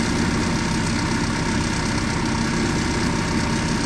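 Unimog 416's six-cylinder diesel engine idling steadily while its onboard air compressor fills a tire.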